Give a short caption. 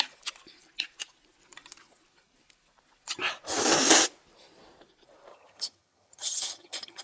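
Close-miked eating: crunchy bites and chewing, many short crackles in a row.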